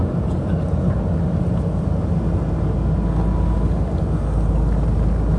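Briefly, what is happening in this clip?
JCB 3DX backhoe loader's diesel engine running steadily under load as the backhoe digs. A few sharp knocks and clatters of the bucket and stones against rock come through.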